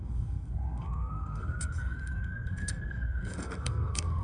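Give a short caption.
Emergency vehicle siren in a slow wail.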